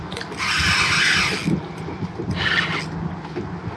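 Fishing reel's drag buzzing in two bursts, the first about a second long and the second shorter, as a hooked sheepshead pulls line against it.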